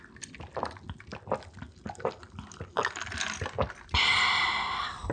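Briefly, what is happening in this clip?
Icy Tank Boy pear slush sucked from its squeeze pouch.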